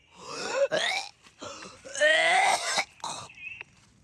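A person's wordless, strained cries and groans, in two longer bursts and a short one near the end, with quiet gaps between.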